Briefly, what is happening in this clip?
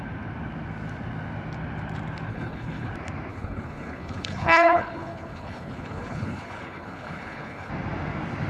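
Diesel locomotives of a freight train approaching, their engine rumble growing steadily louder as they come closer.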